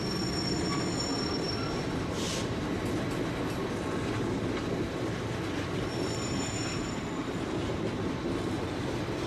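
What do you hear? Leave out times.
Freight train tank cars rolling past on curved track: a steady rumble of steel wheels on rail.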